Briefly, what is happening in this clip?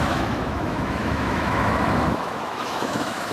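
Highway traffic passing close.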